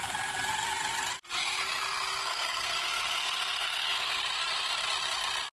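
Remote-control toy excavator's small electric motors and plastic gearbox whirring and rattling as the arm and bucket move. The sound cuts out abruptly about a second in and again near the end.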